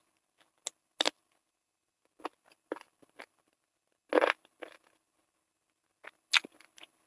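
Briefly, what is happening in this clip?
Eating sounds: sparse wet clicks, smacks and crackles of chewing and of fingers pulling apart a sauce-coated piece of chicken.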